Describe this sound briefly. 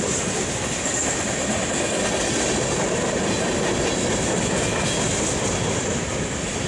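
Freight train cars rolling past close by, their wheels clicking over the rail joints, with a high wheel squeal that swells and fades several times.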